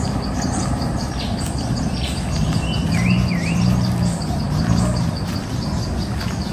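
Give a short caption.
Tropical forest ambience: a steady high insect trill throughout.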